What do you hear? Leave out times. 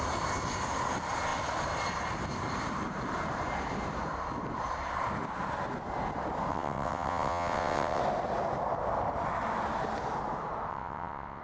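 Airbus A319-111's twin CFM56 turbofan engines at takeoff thrust during the takeoff roll.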